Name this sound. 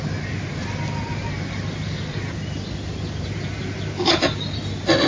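handling noise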